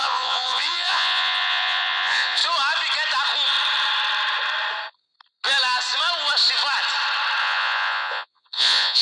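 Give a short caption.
A voice speaking loudly and continuously, thin and tinny as if through a radio or phone line.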